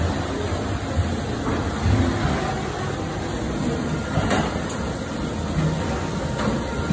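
Engel Auto-Seamer 516 duct seaming machine running, working along a rectangular sheet-metal duct section with a steady mechanical noise and a low hum. Two sharp clicks come about four and a half seconds in.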